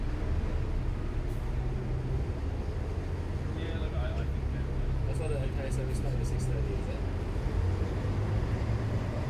neoscenes: 433 bus on George